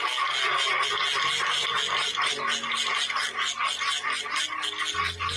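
Powelix Life high-speed blender switched on with a click of its dial, then running loud and steady as it grinds vanilla pods with sugar and liquid into paste, a whir with a fast flutter through it.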